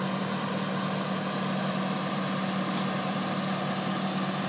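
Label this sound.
wood chipper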